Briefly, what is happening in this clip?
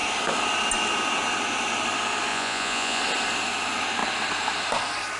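Electric food processor running steadily, its blade churning a thick dip loosened with tahini and olive oil, with a few small clicks.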